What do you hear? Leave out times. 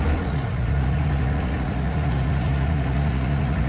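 Rural King RK25 compact tractor's engine running steadily. Its speed shifts up and down a few times as the tractor drives up and works the loader to pick up quick-attach pallet forks.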